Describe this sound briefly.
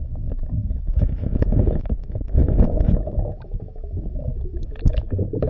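Underwater sound heard through a camera's waterproof housing: a muffled water rumble and gurgle, with about a dozen sharp knocks and clicks as a diver works a serrated knife at a plastic bag fouled around a yacht's propeller.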